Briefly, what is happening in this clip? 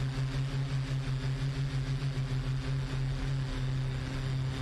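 Yuneec Typhoon Q500 4K hexacopter drone's propellers humming in flight.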